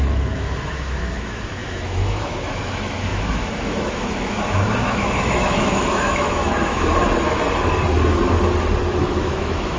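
City bus engine idling at the curb: a steady low rumble, with the wet hiss of street traffic.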